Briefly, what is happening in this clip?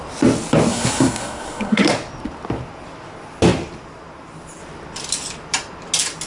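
Cornflakes pouring from a plastic cereal container into a ceramic bowl.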